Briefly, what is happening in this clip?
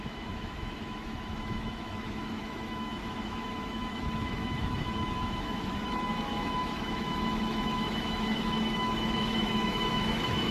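WAG-9 electric locomotive hauling a train of coaches past: a steady high whine over the rumble of wheels on the rails, growing louder as it approaches and passes.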